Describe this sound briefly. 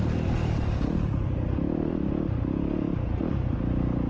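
Motocross dirt bike engine being ridden hard, revving up and dropping back again and again through the gears, heard close from the rider's helmet.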